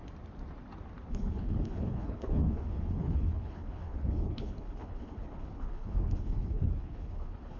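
Thunder rumbling for several seconds over steady rain, swelling about a second in and easing off near the end. Scattered sharp crackles from a wood fire sound through it.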